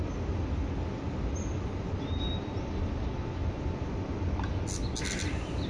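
Seibu 6000 series electric train heard from inside the car: a steady low rumble from the running gear. A short hiss comes about four and a half seconds in, and a faint whine begins just before the end, as the Hitachi GTO inverter's tones start up.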